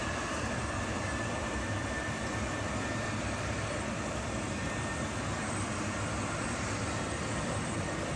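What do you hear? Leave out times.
Boeing 737 jet engines at high thrust on a wet runway: a steady dense noise with a faint whine that rises slowly. It is preceded by two shorter, quieter clips of jet airliner engine noise.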